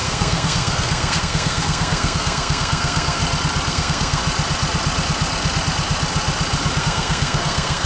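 Redcat CT70-clone mini bike's small single-cylinder engine idling, a steady, even pulsing several beats a second.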